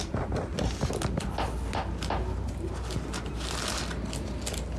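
Hands handling a stack of Spellfire trading cards: a run of small sharp clicks and rustles as cards are shifted, then a longer crinkling rustle about three and a half seconds in.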